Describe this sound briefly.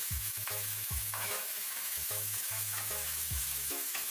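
Chopped onion, tomato and sweet pepper sizzling steadily in hot oil in a nonstick frying pan. The sizzle starts at once as the vegetables go in, and they are stirred with a metal spatula.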